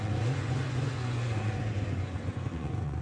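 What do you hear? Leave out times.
Snowmobile engine revving under way.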